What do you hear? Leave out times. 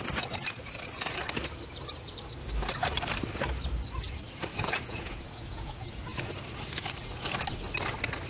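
Scattered light metallic clicks and clinks of small parts or tools being handled.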